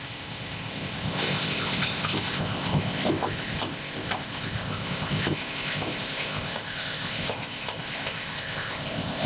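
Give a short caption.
Chicken pieces sizzling in hot oil in a steel wok over high heat, with a metal spatula scraping and knocking against the wok as it is stirred.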